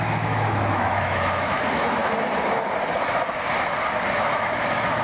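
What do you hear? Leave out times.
Diesel train passing close by: engine note over the noise of the wheels on the rails.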